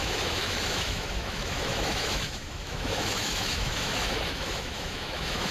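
Sea surf washing onto a beach, the rush of the waves swelling and falling back several times.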